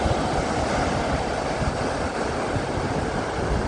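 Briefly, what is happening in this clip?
Steady wash of surf breaking on the beach, with wind buffeting the microphone.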